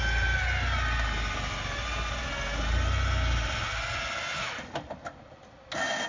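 Electric winch on a Jeep Wrangler's front bumper pulling in its line under load: a whine whose pitch wavers as the strain changes, over the low rumble of the Jeep's engine. The winch stops about four and a half seconds in, followed by a few clicks and a short burst of noise near the end.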